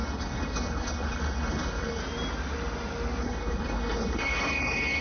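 Heavy diesel engine of a Kobelco SK250 excavator running with a steady deep rumble as it works. About four and a half seconds in, a horn sounds for about a second.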